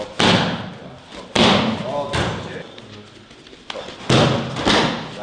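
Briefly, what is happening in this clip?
Gloved punches landing on focus mitts in quick, irregular combinations: sharp smacks, often two or three close together, with voices between the strikes.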